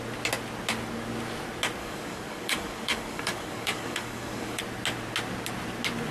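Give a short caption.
Plastic clips of a Chromebook's lid snapping into place as its edges are pressed by hand: some thirty sharp, separate clicks at an uneven pace.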